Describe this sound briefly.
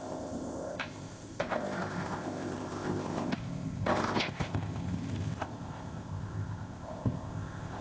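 Skateboard wheels rolling over pavement, with several sharp clacks of the board popping and landing.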